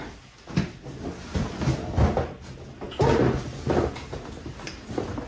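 Household handling sounds as a cardboard appliance box is fetched and lifted: a string of knocks, scrapes and rustles, the loudest about three seconds in.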